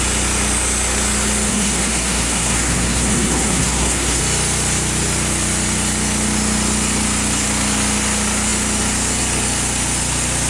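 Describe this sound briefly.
Taiga band sawmill driven by a Honda GX390 single-cylinder four-stroke petrol engine, running steadily under load as its band blade cuts lengthwise through a log.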